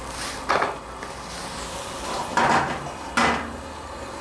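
A stainless steel wok being handled on a gas burner's grate: a few sudden metal knocks and scrapes as it is shifted and lifted to swirl the heating oil, over a steady low rush.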